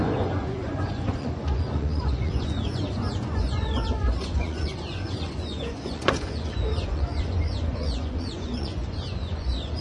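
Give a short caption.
Chickens chirping.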